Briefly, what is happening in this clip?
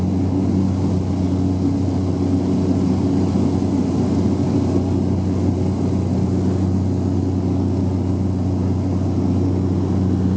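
Cessna 208 Caravan's PT6A turboprop engine and propeller at takeoff power, heard from inside the cabin during the takeoff run on water.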